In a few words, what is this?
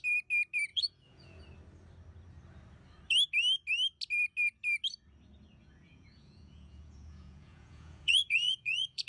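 thrush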